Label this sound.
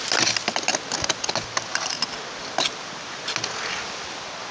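clicks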